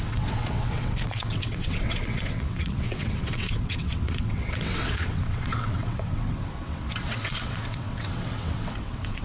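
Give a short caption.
Handling sounds from a Nikon DSLR fitted with a Helios-44M-4 lens on an M42 adapter.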